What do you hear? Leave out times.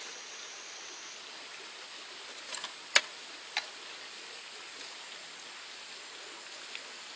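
Ice cubes clinking and rattling in a bowl in several short bursts as cold somen noodles are packed with ice by hand, over the steady rush of a mountain stream.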